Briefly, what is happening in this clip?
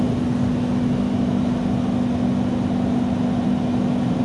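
Doha Metro driverless train running along its track, heard from inside the front carriage.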